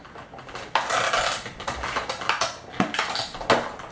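Plastic toy packaging being cut and worked open with scissors: irregular sharp clicks and snips, with a stretch of crinkling about a second in.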